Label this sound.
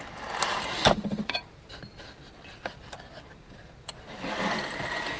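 drawer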